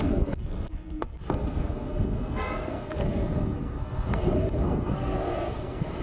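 Stunt scooter wheels rolling over rough concrete with a steady low rumble and wind buffeting the camera microphone. A short horn-like toot sounds about two seconds in.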